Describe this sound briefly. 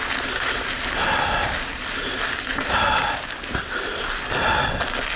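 Commencal Meta HT AM hardtail mountain bike rolling along a dirt trail: tyres crunching over gravel and leaves, with frequent small knocks and rattles from the bike.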